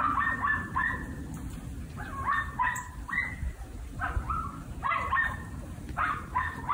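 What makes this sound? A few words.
dog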